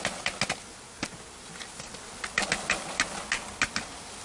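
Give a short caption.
Wooden beehive frames clicking and knocking against the hive bodies as they are lifted and moved.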